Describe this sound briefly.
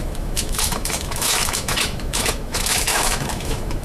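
Trading cards being handled and flicked through by hand, with crinkling of foil pack wrappers.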